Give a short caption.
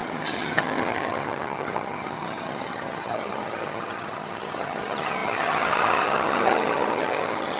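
Steady hiss and rumble of vehicle and traffic noise, with a few faint clicks.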